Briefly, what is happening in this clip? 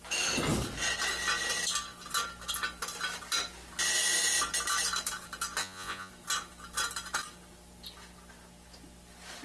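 Clinks, knocks and a brief scrape of sheet metal as a small flywheel guard is handled and fitted onto a small Briggs & Stratton engine, with a steady low hum underneath.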